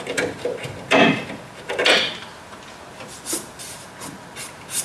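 Hand deburring tool clicking and scraping on freshly drilled holes in aluminium sheet: two sharp clicks about a second apart, then a few faint ticks.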